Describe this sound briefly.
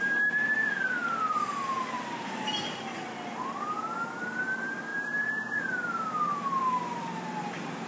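QFRS fire truck siren on a slow wail.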